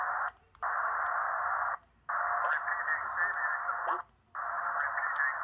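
Portable shortwave receiver's speaker in upper sideband on a military VOLMET weather broadcast: narrow-band static hiss with a faint, mistuned voice and a steady low whistle. It cuts out briefly three times. The voice cannot be tuned to a natural pitch because of the radio's reverse-tuning fault in SSB.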